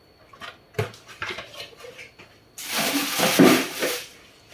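Dishes and utensils being handled on a kitchen counter: a few light clicks, then a scraping rustle lasting about a second and a half with a sharp knock in the middle of it.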